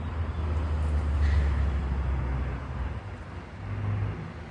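Low rumble that swells over the first three seconds and fades, then rises again briefly about four seconds in.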